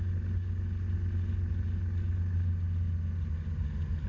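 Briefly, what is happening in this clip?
BMW R1200GS flat-twin engine running steadily under way, heard close up from a camera mounted on the bike.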